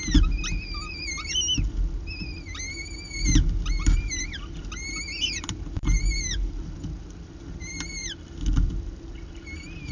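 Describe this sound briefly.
Downy peregrine falcon chicks giving begging calls while being fed: short high cheeps that rise and fall, in quick runs of two to four, repeated throughout, with occasional low thumps as the adult tears at prey on the gravel.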